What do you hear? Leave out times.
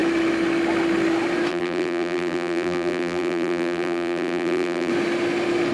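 JCB 3DX backhoe loader's diesel engine running at steady high revs while the backhoe arm digs.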